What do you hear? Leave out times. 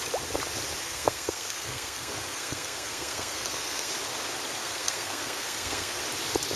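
Storm-surge seawater from a hurricane rushing and foaming across a flooded road, making a steady rushing hiss.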